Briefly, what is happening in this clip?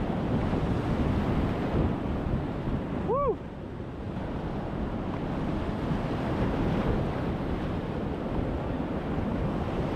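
Whitewater river rapids rushing steadily, a constant wash of water noise.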